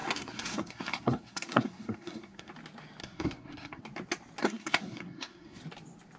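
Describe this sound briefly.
Hands handling the wires, connectors and casing of a ceiling light fixture.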